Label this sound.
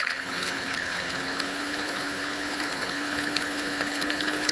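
kart engine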